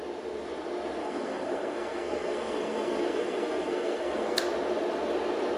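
A steady, even roar of noise with no rhythm or pitch changes, and a single sharp click about four and a half seconds in.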